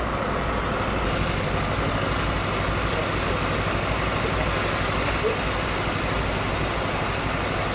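A boat's engine running with a steady low drone, heard from on board.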